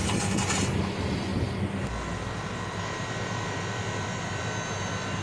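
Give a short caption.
O General split air conditioner's outdoor unit running with its newly replaced compressor, a steady hum of compressor and condenser fan.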